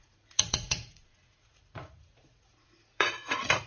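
Metal spoon knocking against a steel cooking pot, a quick run of clinks about half a second in and one more near two seconds, then the pot's metal lid clattering into place near the end.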